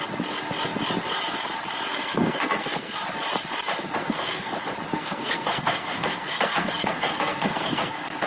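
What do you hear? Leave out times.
BURT wood lathe running while a hand-held turning tool cuts a large spinning wooden disc, a steady machine hum under the rough scraping of the tool on the wood.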